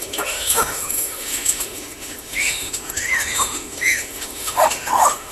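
Black-crowned night heron chicks in the nest giving short begging calls as the adult bends down to them: a string of brief calls through the middle, with a louder pair near the end.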